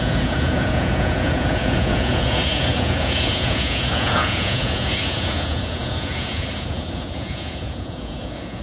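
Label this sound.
freight train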